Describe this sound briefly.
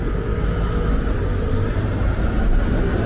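Street traffic.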